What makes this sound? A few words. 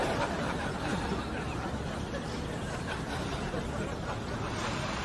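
audience laughter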